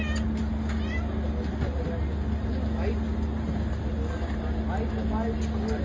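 Cat meowing twice in the first second, each call rising and then falling in pitch.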